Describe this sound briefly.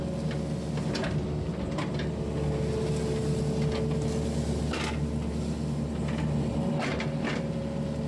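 Yanmar mini excavator's diesel engine running steadily under load, with a higher whine that comes and goes several times as the arm works. Scattered sharp cracks and knocks come from the bucket tearing through fronds, ferns and mud while clearing the ditch.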